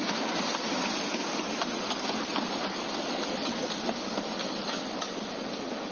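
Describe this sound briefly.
Narrow-gauge forest railway passenger train passing close by, its wheels clicking over the rail joints.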